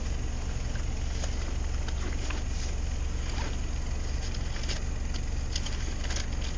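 A steady low hum of a running engine or motor, with scattered light clicks and knocks.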